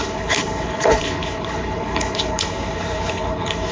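Playing-card-sized oracle cards being handled on a table: a sharp tap about a second in, with a few softer clicks before and after.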